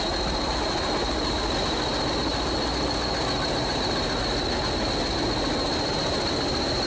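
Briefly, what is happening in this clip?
A pair of English Electric Class 20 diesel locomotives under power, passing close with a train.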